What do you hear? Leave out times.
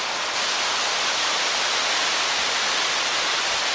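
Steady, even hiss with a faint rustling quality.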